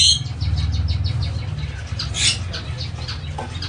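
Gouldian finch calling in high-pitched notes: a loud wavering chirp at the start, a quick run of short ticking notes, then another chirp about two and a half seconds in. A steady low hum runs underneath.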